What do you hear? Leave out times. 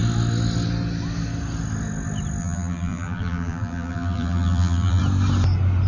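A steady low hum.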